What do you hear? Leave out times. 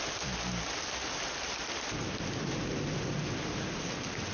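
Thunderstorm.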